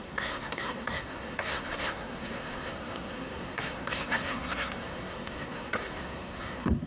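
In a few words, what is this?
blade on wood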